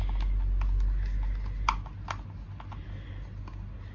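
Small sharp clicks and taps of a screwdriver on the plastic battery cover of a toy RC car's remote as its screw is undone, the loudest click about two seconds in. A low hum underneath stops about two seconds in.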